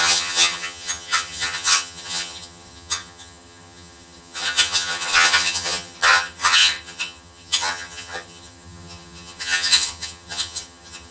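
Dishes and cutlery clinking and clattering in short bursts of sharp knocks, with a quiet pause about two and a half to four and a half seconds in.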